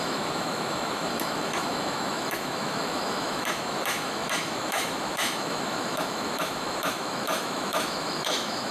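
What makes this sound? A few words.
hand saw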